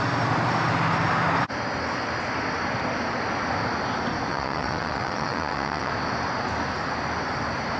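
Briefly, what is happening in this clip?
Steady outdoor background noise.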